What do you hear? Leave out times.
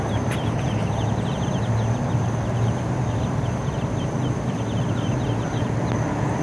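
Muscovy ducklings peeping.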